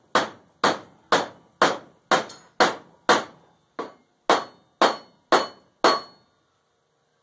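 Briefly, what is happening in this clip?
Hammer blows driving a step wedge down into the top of a wooden hammer handle, wedging the forged head tight on the handle.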